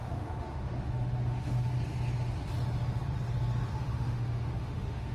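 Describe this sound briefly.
Locomotive hauling a container freight train past, its engine giving a steady low drone.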